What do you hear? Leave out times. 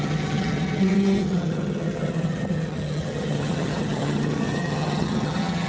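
Racing moped's two-stroke engine held at high revs by its variator on a track lap.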